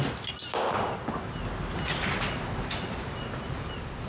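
Light clinks of cutlery against plates at a dining table, two sharp ones about half a second in, then a quiet room with faint, short high chirps.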